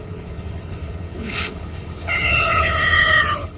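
A cat meowing: a short, faint mew near the start, then one long, high meow about two seconds in that falls slightly in pitch.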